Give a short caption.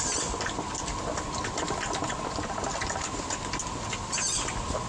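Two European badgers eating peanuts, rice and fish from a plastic tray: irregular crisp crunches and clicks as they chew nuts and push them about. A steady faint hum runs beneath.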